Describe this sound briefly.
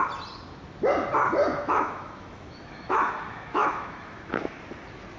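A dog barking in short single barks.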